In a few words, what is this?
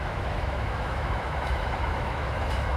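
freight train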